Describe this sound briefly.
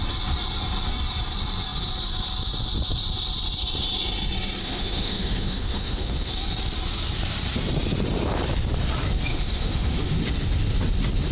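Hampshire DEMU (Class 205 'Thumper') diesel-electric train with its English Electric diesel engine running as a steady low rumble. Wind buffets the microphone.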